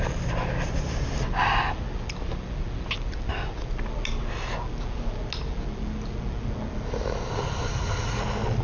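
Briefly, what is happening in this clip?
Close-up mouth sounds of eating: wet lip smacks and sucking on a sour lime slice.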